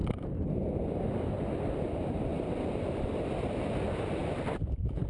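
Rushing air blasting over the camera's microphone during a rope-jump free fall: a loud, steady rush that sets in just after the start and cuts off abruptly near the end.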